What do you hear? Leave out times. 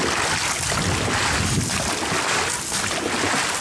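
Dragon boat paddles striking and pulling through the water in unison, a steady rhythm of splashes over the continuous rush of water past the hull.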